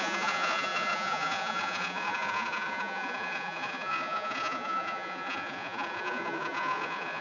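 Ambulance two-tone siren, alternating held high and low notes, growing fainter as the ambulance pulls away through traffic.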